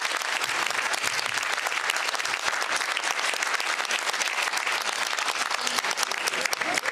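Audience applauding: steady, dense clapping from a seated crowd at the close of a speech.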